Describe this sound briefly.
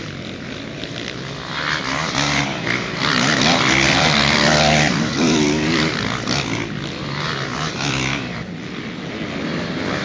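Dirt bike engines revving hard, rising and falling in pitch over a series of short clips.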